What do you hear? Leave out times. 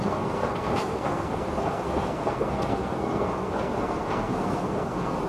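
Steady, loud mechanical rumble with a few faint, irregular clicks.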